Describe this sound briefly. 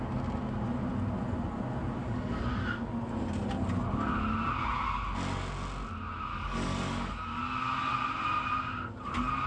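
Car engine running under load while the tyres squeal in two long, wavering slides.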